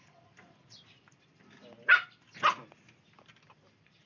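Two short barks from a two-month-old Belgian Malinois puppy, about half a second apart, a little over two seconds in.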